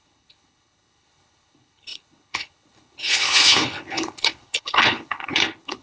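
Tarot cards being handled over a wooden table: starting about three seconds in, a sliding swish of a card drawn from the deck, then several sharp snaps and taps as cards are laid down.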